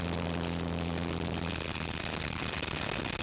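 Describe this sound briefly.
450-size electric RC helicopter with a Scorpion 2221-8 brushless motor running in flight: a steady low rotor thrum under a high, thin motor and gear whine.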